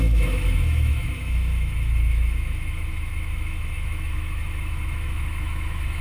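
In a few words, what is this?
car exhaust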